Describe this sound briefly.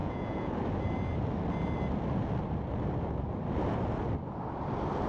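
Paraglider variometer beeping: runs of quick, high, evenly spaced beeps, several opening with a rising chirp, signalling that the glider is climbing in lift. The beeping breaks off a few times and starts again, over loud wind rushing past the microphone.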